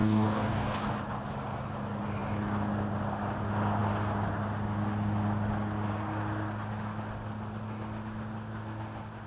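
A motor droning steadily with a low hum and its overtones, slowly fading and dropping out near the end. A brief crackle sounds in the first second.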